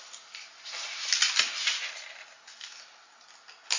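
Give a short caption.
A cat harness and leash being handled and fastened.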